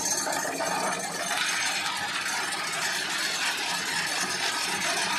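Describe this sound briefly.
Electric-motor-driven grinder running steadily, grinding dry fermented goat manure into fertiliser.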